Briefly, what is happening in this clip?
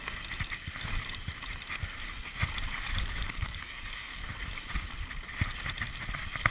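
Mountain bike running fast down a rough dirt trail: wind buffeting the camera microphone over tyre noise and the rattle of the bike. Frequent thumps from bumps.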